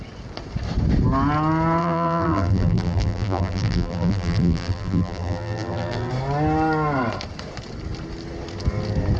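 Heifers mooing: three long calls, about a second in, about five seconds in and a fainter one near the end, with a few sharp knocks in between.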